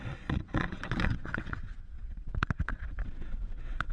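Boat noise: twin outboard motors running under wind buffeting the microphone, with a few sharp clicks about two and a half seconds in.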